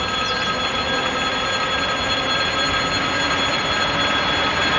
Королёв, Московская обл., Россия - Passing of suburban electric train
Steanding near the railway pedestrian crossing. Suburban electric train is passing from left to right. Warning bell is ringging all recording time. Be careful! The train can sounds very loud!
Recorded with Zoom H2n.
Московская область, Центральный федеральный округ, Россия, 2 June 2021, 14:22